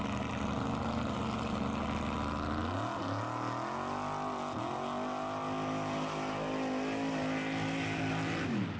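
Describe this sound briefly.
Lifted mud truck's engine revving hard.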